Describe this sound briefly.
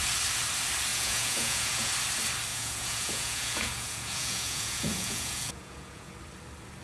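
Chopped onion and diced tomato sizzling loudly in hot oil in a frying pan as they are stirred with a wooden spatula.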